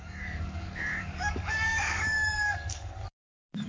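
A rooster crowing once: a call of about a second and a half that rises and then holds, over a steady low rumble. Two short high notes come just before it, and the sound drops out briefly near the end.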